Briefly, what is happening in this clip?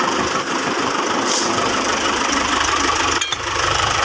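Tractor diesel engine running steadily at idle, with a few short metallic clicks.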